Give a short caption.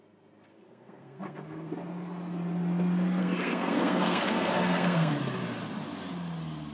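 Pickup truck with a front snowplow blade driving past while plowing snow.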